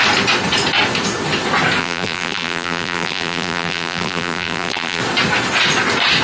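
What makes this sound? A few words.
dog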